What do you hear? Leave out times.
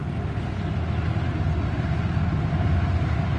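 Pakistan Railways GEU40 diesel-electric locomotive hauling a passenger express toward the listener, its engine and wheels a steady rumble that grows evenly louder as it comes closer.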